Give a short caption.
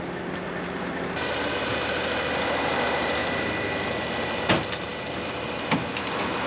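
Heavy diesel truck engine idling steadily.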